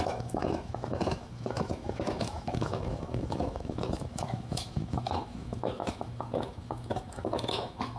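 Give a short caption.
A dog gnawing a chew, with dense, irregular crunching and clicks of teeth.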